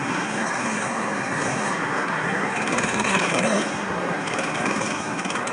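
Go-kart engine running at a distance, faint and steady under an even outdoor hiss.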